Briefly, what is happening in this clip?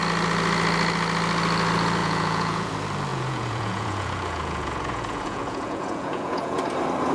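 Sawmill's engine idling steadily with a faint high whine.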